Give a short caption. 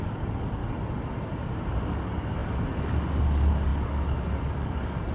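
Oshkosh Striker airport crash-rescue truck driving past at low speed, a steady low engine rumble over a wash of outdoor noise.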